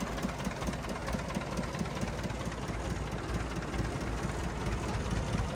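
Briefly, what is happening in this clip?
Massey Ferguson 185 tractor's four-cylinder diesel engine idling steadily.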